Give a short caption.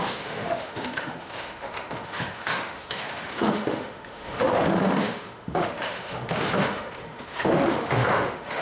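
Cardboard box rustling and scraping in irregular bursts as a portable propane convection heater is pulled out of its carton and set down on a concrete floor.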